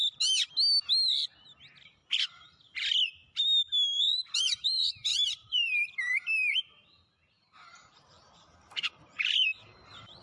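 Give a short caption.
Caged oriental magpie-robin (kacer) singing loud bursts of rapid, varied whistles that slide up and down, mixed with sharp clicks, with short pauses between phrases.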